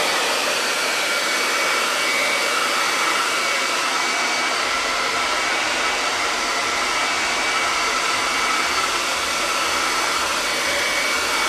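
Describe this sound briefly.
Handheld hair dryer switching on and running steadily, a rush of air with a faint high whine, blowing over wet chalk paste on a wooden sign to dry it.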